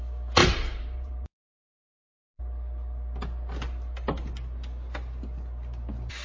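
Light knocks and taps on a glass door, with one louder knock about half a second in, over a steady low hum. The sound cuts out completely for about a second, then several more sharp taps and knocks follow.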